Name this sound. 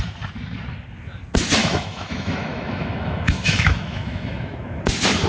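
firework shell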